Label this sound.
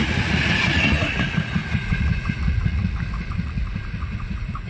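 train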